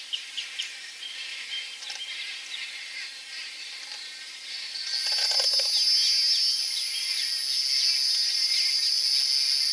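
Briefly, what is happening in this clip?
Wood stork rookery.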